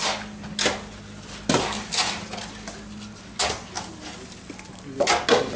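Metal basins of wet mud being filled, carried and emptied by hand: irregular clanks and scrapes of metal and mud, about nine in all, over a faint steady hum.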